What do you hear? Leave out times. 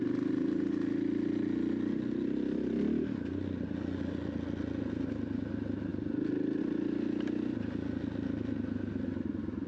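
KTM four-stroke enduro dirt bike's engine running under way at moderate revs.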